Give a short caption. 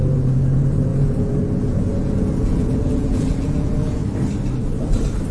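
Inside a MAZ-103 city bus under way.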